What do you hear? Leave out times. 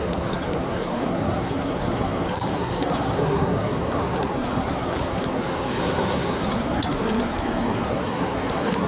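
Small wood campfire burning, with faint crackling and a few sharp pops at irregular intervals.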